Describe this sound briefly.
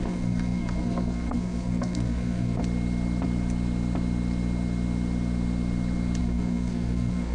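A steady low mechanical hum, like a motor or fan running, unchanging throughout.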